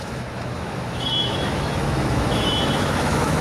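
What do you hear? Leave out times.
Bugatti Veyron's quad-turbo W16 engine running as the car pulls away in traffic.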